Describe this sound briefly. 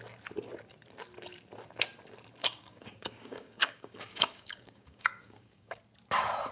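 Close-miked chewing of mutton biryani and curry: a steady, irregular run of wet mouth clicks, lip smacks and bites, with fingers working the rice between mouthfuls.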